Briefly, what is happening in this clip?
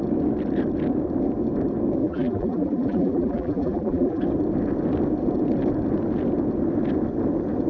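Steady wind and road noise on a bicycle-mounted camera while riding.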